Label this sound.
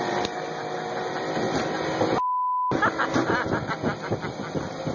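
boat motor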